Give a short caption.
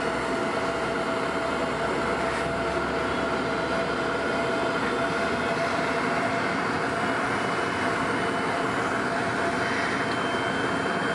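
Cabin noise inside a McDonnell Douglas MD-88 airliner rolling along the runway: a steady rumble and rush of its rear-mounted jet engines, with a steady whine held throughout and no change in level.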